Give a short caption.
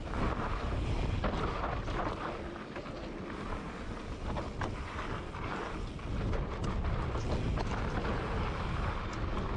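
Mountain bike ridden fast down a dirt and gravel singletrack: steady wind rumble on the microphone over tyre noise on the loose trail, with frequent knocks and rattles as the bike goes over bumps.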